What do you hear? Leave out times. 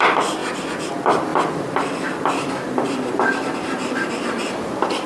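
Chalk writing on a chalkboard.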